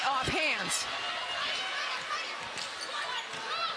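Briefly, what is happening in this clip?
Volleyball rally on a hardwood court.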